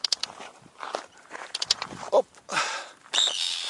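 Arctic tern making alarm calls as it dives at an intruder near its nest: quick rattling series of clicks in the first half, then two louder harsh cries in the second half.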